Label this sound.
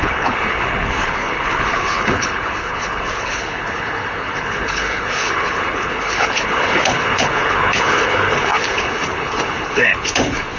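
control arm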